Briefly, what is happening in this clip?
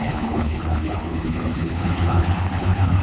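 Seaplane's propeller engines running at takeoff power on its run across the water.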